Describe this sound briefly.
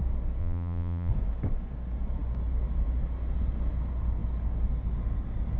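A car driving, heard from inside.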